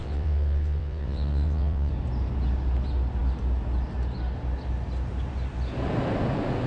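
Busy city-street ambience with a heavy, fluttering low rumble of traffic and wind on the microphone. About six seconds in it changes to the louder, even hubbub of the crowded Grand Central Terminal concourse.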